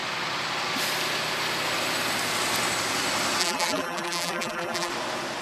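Heavy prime-mover truck hauling an oversize mobile crane on a multi-axle low-loader, its diesel engine running under load with steady road and tyre noise as it drives along.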